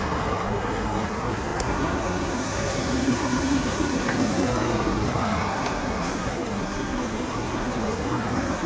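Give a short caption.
Steady background rumble and hiss picked up by a low-quality phone microphone.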